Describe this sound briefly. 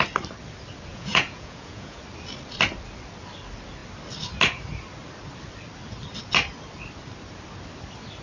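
Kitchen knife slicing a zucchini on a wooden cutting board.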